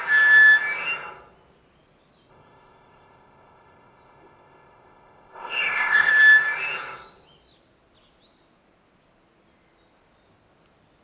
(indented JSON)
{
  "title": "Třeboň, Czech Republic - Local brewery in Trebon",
  "date": "2009-05-03 10:51:00",
  "description": "The sound of beer being cooked?",
  "latitude": "49.00",
  "longitude": "14.77",
  "altitude": "433",
  "timezone": "Europe/Prague"
}